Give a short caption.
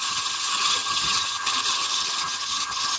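Stick-welding arc from a HANSHI 140A mini handheld inverter welder, crackling and sizzling steadily as a 2.1 mm electrode runs a drag bead on 1.2 mm galvanized box tube, with a steady high whine underneath.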